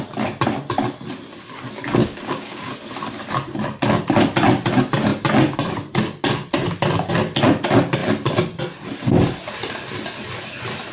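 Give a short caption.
Wire whisk beating crêpe batter in a stainless steel bowl.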